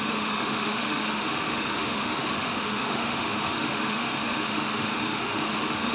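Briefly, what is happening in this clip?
Cincinnati tool and cutter grinder running steadily, its coarse grinding wheel being dressed by hand to restore its cutting surface.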